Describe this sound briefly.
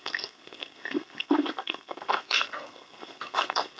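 Close-miked eating: wet chewing and lip-smacking of soft pan kebab in tomato sauce and saffron rice, in many short irregular smacks and clicks, with the fingers squishing through the saucy food.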